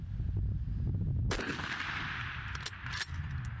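A single rifle shot about one and a half seconds in, with a long echoing decay, followed about a second later by two or three short sharp ticks.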